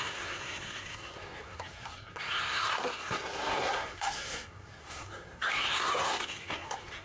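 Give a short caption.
Traxxas Rustler XL-5 RC truck's brushed electric motor whining up in pitch in about five short bursts of full throttle, with its tyres rushing on concrete.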